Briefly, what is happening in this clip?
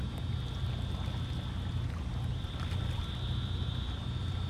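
A motor idling with a steady low hum, over a high thin tone that comes and goes.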